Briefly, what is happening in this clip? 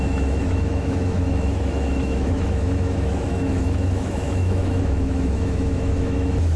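Sherp all-terrain vehicle's four-cylinder diesel engine running under way, heard from inside the cab.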